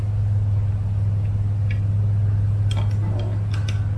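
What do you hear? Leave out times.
Light clicks and ticks of a small hex screwdriver working the motor bolts on a 2-inch cinewhoop drone.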